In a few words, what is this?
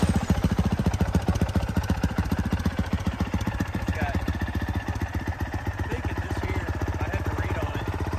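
dirt bike engine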